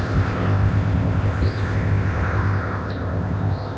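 Outdoor background noise in a parking lot: a steady low rumble, like distant traffic or wind, with a few faint high chirps about halfway through and again near the end.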